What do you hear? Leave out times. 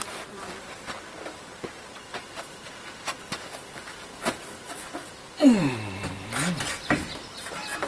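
Light scattered knocks and rattles as a framed solar panel is handled and lifted onto a wooden rack.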